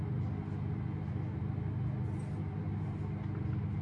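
A steady low mechanical hum, even and unchanging.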